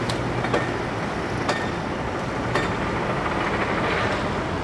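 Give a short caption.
Diesel engines of track-work machinery (a backhoe, a tracked excavator and a hi-rail truck) running steadily.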